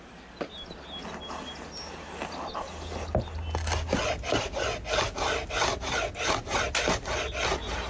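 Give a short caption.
Food-preparation handwork on wood.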